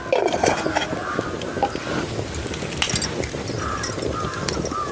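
Crows cawing in the background, with smaller birds chirping and a sharp snap about two and a half seconds in.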